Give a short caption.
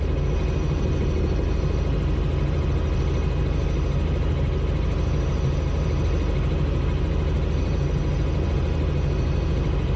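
Helicopter in cruising flight heard from inside the cabin: steady, loud engine and rotor noise that does not change.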